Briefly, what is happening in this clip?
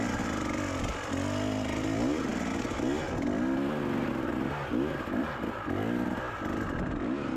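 Enduro dirt bike engine revving up and down over and over as the bike is ridden up a rough, narrow dirt trail.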